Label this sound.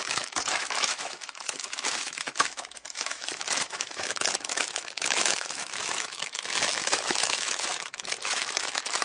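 plastic wrap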